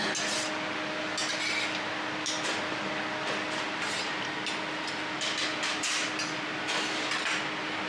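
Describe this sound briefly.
Metal teppanyaki spatula and fork clinking and scraping on a steel griddle as cooked wagyu cubes are lifted onto a plate and the griddle is cleared.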